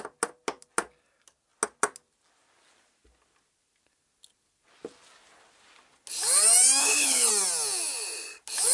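A clip lead snapping on and off a 12 V battery terminal makes a quick run of sharp clicks. Later the Kyosho starter box's small brushed electric motor spins up with a whine that rises and then falls, twice near the end, with a hiss over it. The motor only starts after such a jolt of contact, which the owner puts down to a flat spot in the motor.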